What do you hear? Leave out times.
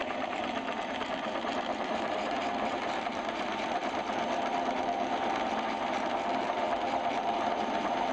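TV-6 school screw-cutting lathe running at a low spindle speed, its chuck, belt drive and change gears turning with a steady mechanical whir and a dense, fast fine ticking.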